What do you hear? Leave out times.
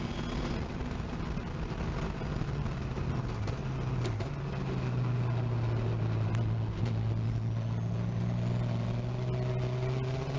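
Racing saloon's engine heard from inside the cockpit, revs climbing and dropping repeatedly with gear changes and braking for corners, over constant wind and road noise.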